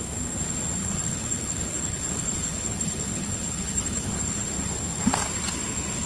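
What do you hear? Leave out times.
A steady high-pitched insect drone in forest ambience.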